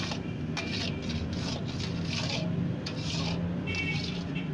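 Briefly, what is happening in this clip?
Long metal spatula scraping and stirring a thick, crumbly khoya barfi mixture around a large steel karahi.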